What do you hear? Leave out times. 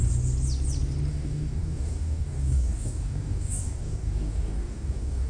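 Small birds calling with high, thin chirps and short buzzy trills, some chirps falling quickly in pitch, over a steady low rumble.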